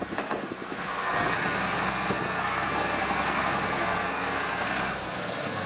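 Manitou MC 40 rough-terrain forklift's diesel engine running as the machine moves slowly. Its note grows stronger about one and a half seconds in and eases slightly near the end.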